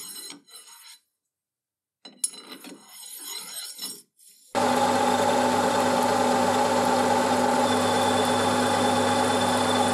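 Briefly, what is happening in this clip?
Metal lathe running with a steady motor-and-gear drone made of several held tones.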